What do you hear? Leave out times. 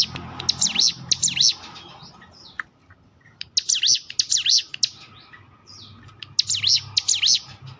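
Ciblek gunung, a prinia, singing in its full 'ngebrem' style.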